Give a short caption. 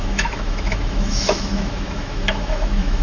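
Irregular small clicks and taps of plastic plug-in terminal blocks and cables being handled and fitted on an alarm panel's power supply, over a steady low hum.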